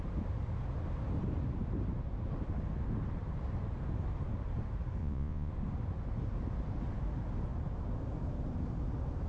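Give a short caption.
Steady low wind and road rumble from a moving car.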